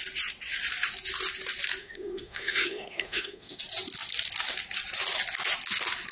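Clear plastic cover film being lifted and peeled back from a diamond painting canvas's sticky adhesive surface, with irregular crinkling and crackling of the plastic.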